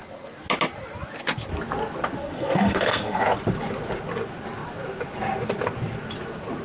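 Sharp metallic clicks and knocks of a replacement STR regulator IC on its metal heat sink being handled and fitted into a CRT TV power-supply circuit board: a double click about half a second in, another about one and a half seconds in, a louder cluster of knocks around three seconds, then faint light taps.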